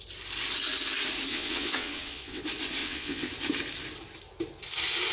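Dry caustic soda (sodium hydroxide) being poured out into a container: a continuous dry rattle of many small grains, easing off and then a last short pour near the end.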